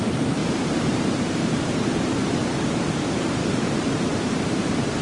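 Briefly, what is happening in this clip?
Steady, even rushing noise with no distinct events, like a wind or running-water ambience.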